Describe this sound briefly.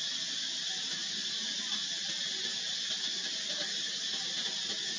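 Steady, high-pitched drone of an insect chorus such as cicadas, holding an even level throughout.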